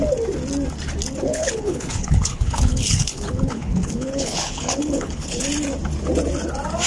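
A flock of domestic pigeons cooing: repeated low coos that rise and fall, overlapping one after another, with scattered light clicks.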